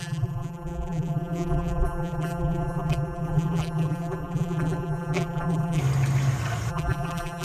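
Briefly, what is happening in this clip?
An egg frying in hot cooking oil in a frying pan.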